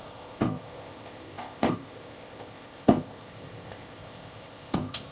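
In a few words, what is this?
chopping knife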